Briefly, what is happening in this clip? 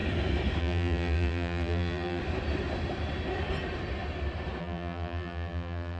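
CSX freight train's covered hopper cars rolling past on the rails with a steady rumble of wheels.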